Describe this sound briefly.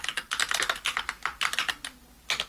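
Continuous typing on a Whale 75 mechanical keyboard fitted with stock, unlubed Infinity key Cow UHMWPE linear switches on a brass plate with GMK keycaps: a rapid run of key clacks broken by a few brief pauses.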